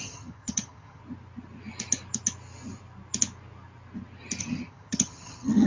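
Irregular clicking on a computer keyboard: short clicks, sometimes two or three close together, with pauses between, over a faint steady low hum.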